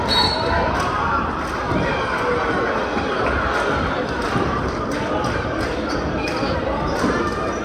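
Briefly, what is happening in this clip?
Basketball being dribbled on a hardwood gym floor during live play, scattered knocks that echo in the hall over a steady murmur of crowd voices.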